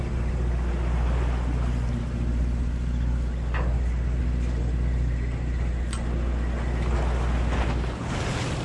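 A boat's engine running with a steady low hum, under wind and the wash of choppy sea. A couple of short ticks come about three and a half and five and a half seconds in.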